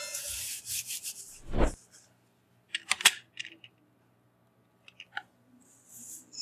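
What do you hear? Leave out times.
Scattered clicks and a burst of rubbing, hissing noise ending in a dull thump, close to the microphone: handling noise from someone working at a computer desk.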